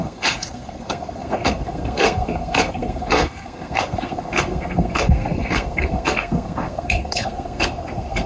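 A person chewing and biting into aged-kimchi-wrapped rice topped with salmon, with irregular wet, crunchy clicks a few times a second over a faint steady hum.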